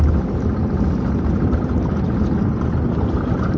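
Small boat's engine idling steadily, with a sharp knock right at the start and a lighter one near the end.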